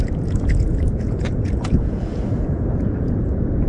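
Wind buffeting the microphone as a steady low rumble, with a run of small clicks and taps from a hooked fish and its lure being handled during unhooking.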